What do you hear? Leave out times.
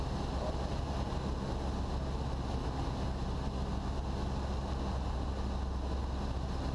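Steady drone of a single-engine Cessna's piston engine and propeller with wind rush over the airframe, heard inside the cockpit in flight.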